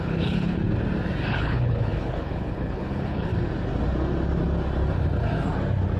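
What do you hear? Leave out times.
Motorbike engine running during a ride along a street, with road and wind noise. The engine note shifts several times as the bike slows and picks up speed.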